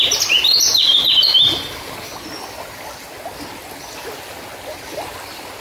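A bird singing a quick run of short, high chirps, each falling in pitch, that stops about one and a half seconds in; after that only a faint, even background hiss remains.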